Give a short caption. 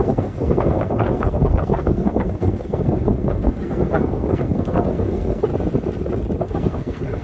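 Strong gusting wind, over 30 knots, buffeting the microphone aboard a heeled sailboat, with the rush of choppy water along the hull. The noise swells and eases with the gusts.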